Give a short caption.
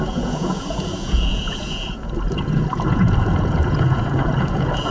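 Scuba diver breathing through a regulator, heard underwater.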